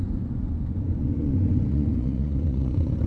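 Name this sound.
motorcycle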